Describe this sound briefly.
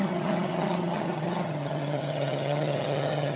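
Diesel pickup engine, a Ford Super Duty, held at high revs under full load while pulling a weight-transfer sled.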